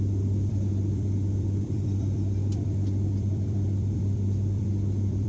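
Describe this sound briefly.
Cabin drone of an ATR 72-600 turboprop in flight, heard from a seat next to the propeller: a loud, steady hum with a strong deep tone from the propeller blades, holding one pitch throughout.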